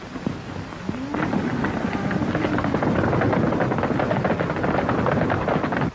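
Several horses galloping: a rapid clatter of hoofbeats that grows louder from about a second in, with rising and falling calls over it.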